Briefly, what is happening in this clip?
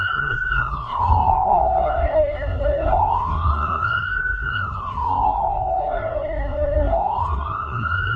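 Fire engine siren wailing, heard from on board the truck.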